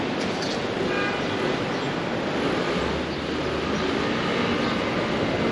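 Steady loud rumble of a moving vehicle, with faint high tones briefly about half a second in.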